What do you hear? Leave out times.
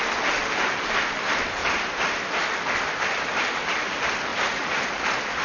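Large theatre audience applauding, with the dancers on stage clapping along.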